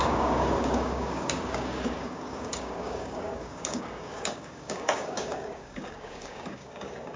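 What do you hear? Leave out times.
Light clicks and clinks of small metal hand tools being handled: a small tap and a T-handle tap wrench picked up and fitted together.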